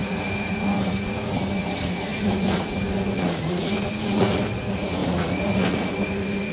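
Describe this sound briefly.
A powered lawn-care machine running steadily with a pitched hum that dips briefly in pitch several times, over a steady hiss and scattered short ticks.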